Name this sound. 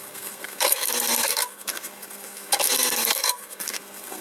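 sewing machine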